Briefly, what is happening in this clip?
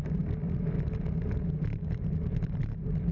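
Car engine running at a steady speed, a constant drone with road noise and scattered short knocks.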